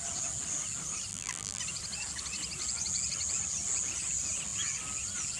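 Outdoor wetland ambience: scattered small bird chirps and a quick trill over a steady high insect hum and a low background rumble.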